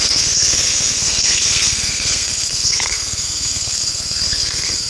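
Insects droning steadily at a high pitch, with short chirps repeating over the drone. A faint tap about three seconds in.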